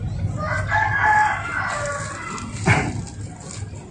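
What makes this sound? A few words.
rooster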